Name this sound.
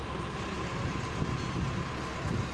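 reversing alarm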